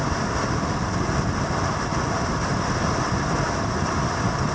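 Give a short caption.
Steady, unbroken vehicle drone at one even level and pitch, with no change or break.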